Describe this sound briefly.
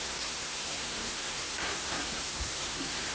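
Steady hiss of a quiet room's background noise.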